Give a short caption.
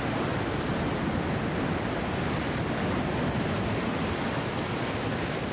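Ocean surf breaking against rocks and washing up a rocky sand cove: a steady rush of water that rises and eases slowly as the waves come in.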